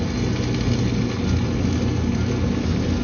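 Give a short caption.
Breaded fish fillet frying in a hot pan: a steady sizzle.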